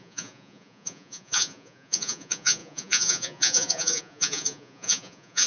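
Plastic MoFang JiaoShi MF3RS stickerless 3x3 speedcube being turned fast in a speed solve: quick, irregular clicking and clacking of the layers in flurries, densest in the middle, with short pauses between bursts of turns.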